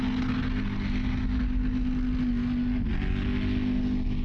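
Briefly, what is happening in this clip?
Formula offroad competition buggy's engine at full throttle.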